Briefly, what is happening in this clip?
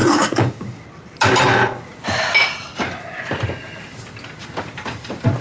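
Cutlery clinking and scraping on plates as people eat at a table.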